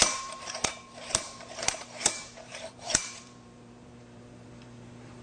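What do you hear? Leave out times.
Slide hammer on a factory three-jaw pilot bearing puller, slammed back again and again to drive the pilot bearing out of a rotary engine's eccentric shaft.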